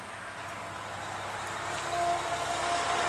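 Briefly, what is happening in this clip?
A diesel freight train led by an EMD SD60 locomotive approaching, its engine drone and rail noise growing steadily louder.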